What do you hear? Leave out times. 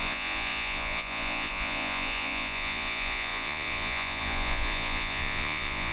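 Dirt-track race car's V8 engine at racing speed, heard from inside the cockpit. The revs rise and fall over and over as the car laps the oval.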